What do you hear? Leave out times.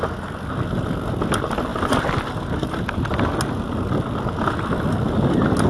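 Mountain bike riding fast down a dirt singletrack: a steady rush of tyre and trail noise with the bike rattling and clicking over bumps.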